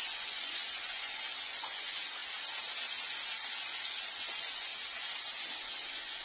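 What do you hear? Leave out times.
A steady, high-pitched hiss that holds unchanged throughout, with no knocks or clicks.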